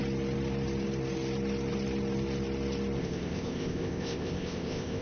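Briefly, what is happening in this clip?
Motorboat engine running steadily while cruising across a lake, with a constant rush of water and wind over it.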